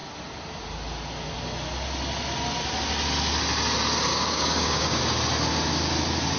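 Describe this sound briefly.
Diesel fire engine driving past at low speed, its low engine rumble swelling as it nears and fading as it moves off.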